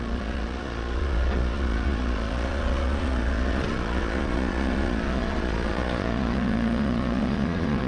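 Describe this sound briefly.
Steady, loud drone of a ship's engine-room machinery, with a deep hum and several steady tones.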